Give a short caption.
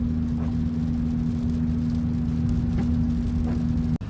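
Car engine and road noise heard inside the cabin while driving.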